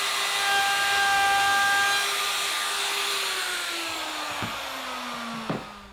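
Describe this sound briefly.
Handheld wood router fitted with a 1/4-inch roundover bit running at full speed with a steady high whine.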